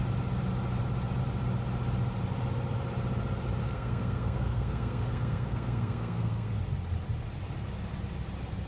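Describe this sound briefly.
Single-engine Piper PA-28's engine and propeller running at low power during the landing rollout, heard from inside the cockpit.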